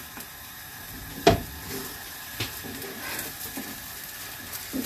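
Corned beef omelette frying in a pan with a faint steady sizzle, left on a high flame so its underside is burning. One sharp knock about one and a half seconds in, with a few small ticks.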